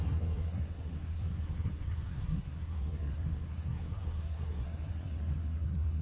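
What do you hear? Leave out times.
GMC Sierra 2500HD pickup's engine idling steadily with a low rumble.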